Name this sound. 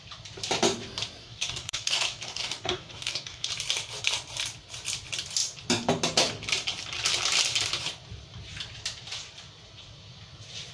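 plastic wrapper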